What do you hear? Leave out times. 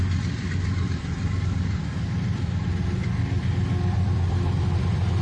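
Diesel locomotives of a freight train approaching and crossing a railway bridge.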